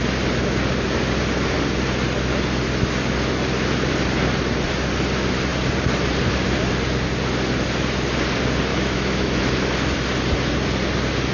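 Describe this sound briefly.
Steady low drone of a riverboat's engine, several even hum tones under a constant rushing hiss of water and wind passing the moving boat.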